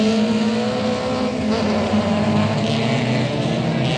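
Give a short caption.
Several autocross cars' engines revving and running hard together as the pack accelerates away along a dirt track, their pitches rising and falling over one another.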